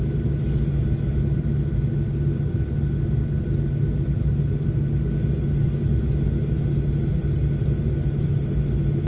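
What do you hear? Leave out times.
Steady low rumble and hum inside a jet airliner's cabin on the ground after landing, with the engines at idle and a few steady tones held over the drone.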